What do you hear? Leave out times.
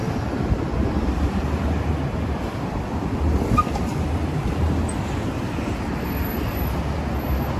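City street traffic.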